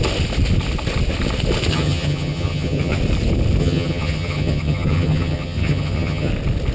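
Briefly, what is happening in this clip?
Mountain bike running fast down a leaf-covered dirt trail: tyres rumbling over the ground and wind buffeting the microphone, with scattered knocks.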